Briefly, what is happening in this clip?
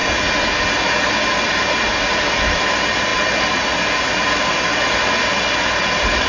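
Stanley STEL670 electric heat gun running steadily on one setting, blowing hot air onto a rigid plastic PPC water pipe: a constant rush of air with a faint steady motor whine.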